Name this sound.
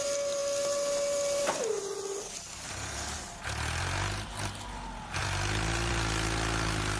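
electric motor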